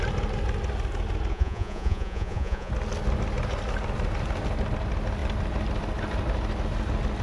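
1943 Fordson Model N tractor's 4.0-litre four-cylinder P4 diesel engine running steadily.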